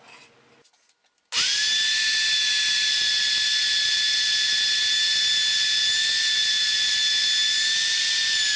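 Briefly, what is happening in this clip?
Router with a keyhole slot bit cutting keyhole slots into a pine board held in a jig.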